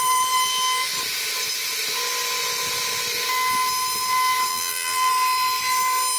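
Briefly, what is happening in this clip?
Porter-Cable router running at full speed with a high, steady whine while its CPR bit trims around the edge of a subwoofer box's circular cutout, enlarging the hole.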